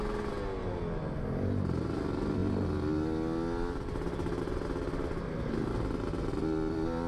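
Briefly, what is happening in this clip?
Motorcycle engine heard from the rider's seat while riding.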